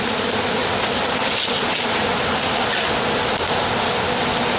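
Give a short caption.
Honeybees buzzing steadily at a hive entrance, with sharp wooden clicks and knocks from a hive tool and entrance reducer being worked at the entrance.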